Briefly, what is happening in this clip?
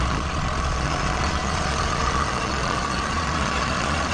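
Dodge Ram 2500's 5.9-litre 24-valve Cummins inline-six turbo diesel idling steadily.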